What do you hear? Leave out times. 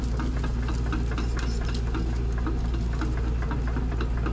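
The diesel engine of a compact tracked loader running steadily under load, heard from inside its cab, with a constant stream of clicks and rattles as the machine pushes dirt and brush.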